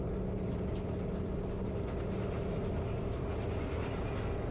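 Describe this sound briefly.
MAN LE280B 4x4 truck driving along the road: steady loud engine and running noise, the engine note shifting now and then, with scattered sharp clicks and rattles.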